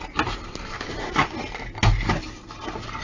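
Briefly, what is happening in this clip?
Metal scissors snipping paper twist-tie tie-downs on a cardboard insert.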